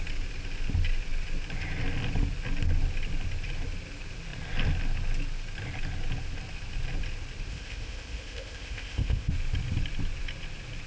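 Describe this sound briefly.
Water-side ambience: a steady low rumble of moving water with irregular soft knocks and faint crackling.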